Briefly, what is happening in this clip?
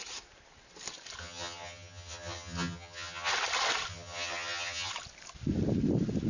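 Shallow pond water splashing and trickling as a bamboo plunge-basket fish trap is worked through it by hand, the splashes coming and going.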